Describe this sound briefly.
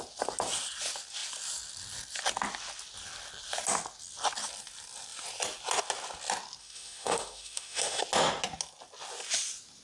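Old, damaged leather covering being peeled and torn off the brass barrels of a pair of vintage opera glasses: irregular rips and crackles with a few sharp snaps, in spurts with short pauses between.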